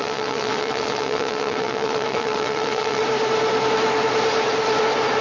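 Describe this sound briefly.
Metalworking machine tool running steadily while drilling engine parts: a constant whine over an even mechanical hum.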